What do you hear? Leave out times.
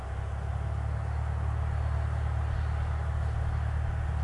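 Cessna 172R Skyhawk's four-cylinder Lycoming engine and propeller running as the light aircraft rolls along the runway.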